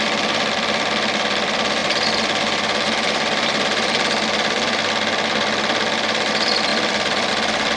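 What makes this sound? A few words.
film projector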